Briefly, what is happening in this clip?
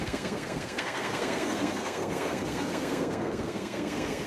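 A train running along the track close by, a steady rumbling noise of wheels on rail.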